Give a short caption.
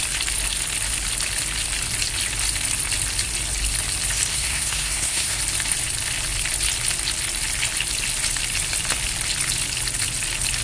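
A thick piece of cá kẽm fish sizzling steadily in hot oil in a non-stick frying pan, with a constant fine crackle of spitting fat.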